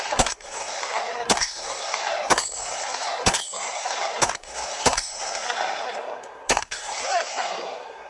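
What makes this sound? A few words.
rifle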